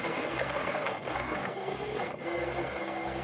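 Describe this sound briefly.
Countertop blender running at full speed, blending a smoothie of still-frozen peach chunks with yogurt and milk.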